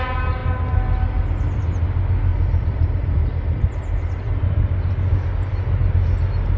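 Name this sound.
locomotive horn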